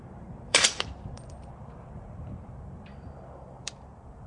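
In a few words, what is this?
rifle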